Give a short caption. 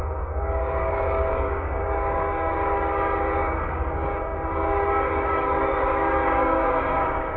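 Approaching train's locomotive air horn blowing a chord in a long series of blasts, some long and some short, growing louder as the train nears, over a rising low rumble of the train.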